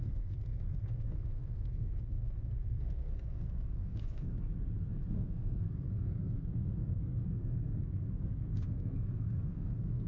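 Steady low rumble of road and engine noise inside the cabin of a moving Maruti Suzuki car, with a few faint ticks.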